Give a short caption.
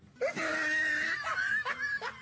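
A person laughing hard.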